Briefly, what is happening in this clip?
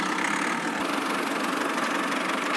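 Small electric motor and gearbox of a miniature DIY toy tractor running steadily as it drives along pulling a trolley.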